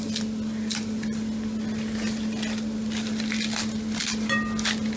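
Butterhead lettuce leaves torn by hand into pieces, giving short, crisp tearing and crinkling sounds scattered through, more of them in the second half. A steady low hum runs underneath.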